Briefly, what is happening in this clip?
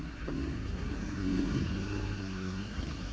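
Sport motorcycle engine running under way, heard from on board: its pitch rises and falls several times as the rider accelerates and eases off in traffic, over steady road noise.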